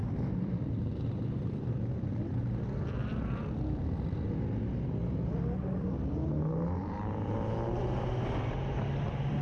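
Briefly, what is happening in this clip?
Drift car's engine running at low revs as it rolls along, heard close up from a camera on its bonnet, the pitch wavering with light throttle.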